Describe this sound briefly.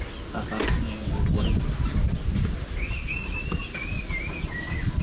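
Chickens clucking and chirping in the background.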